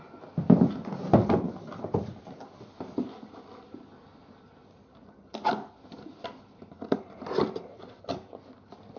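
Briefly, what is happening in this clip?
Cardboard boxes being handled and lifted out of a packed shipping carton.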